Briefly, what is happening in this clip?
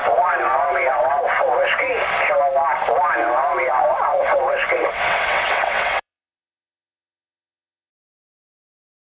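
A voice coming over the air through a Ranger RCI-69FFC4 10-meter transceiver's speaker, indistinct and narrow-sounding over steady receiver hiss.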